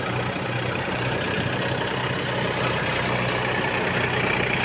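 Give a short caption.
Powertrac Euro 41 Plus tractor's diesel engine running, growing louder as it drives up close.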